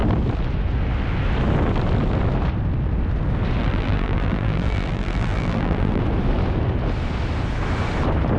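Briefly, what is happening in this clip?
Steady, loud wind noise on a helmet camera's microphone, heaviest in the low end, from the airflow of flying under an open ram-air parachute canopy.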